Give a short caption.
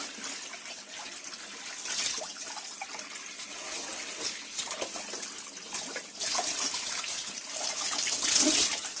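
Water from a garden hose spraying and splashing onto the drain filter at the bottom of a washing machine tub, rinsing out the lint that had clogged the drain.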